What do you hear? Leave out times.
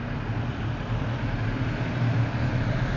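Road traffic: a motor vehicle passing close by on the street.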